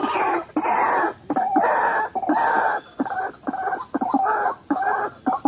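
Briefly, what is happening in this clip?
White-breasted waterhen calling: a long series of harsh, croaking notes that start drawn out and grow shorter and quicker.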